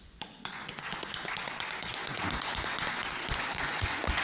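Applause: sharp, distinct hand claps close to the microphones, several a second, over a wash of audience clapping that builds up within the first second.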